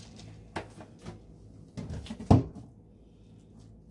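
Kitchen handling sounds at a small bowl of seasoning paste: a few light clicks and knocks from a bottle and a metal spoon against a ceramic bowl on the counter, with one louder thump about two and a half seconds in.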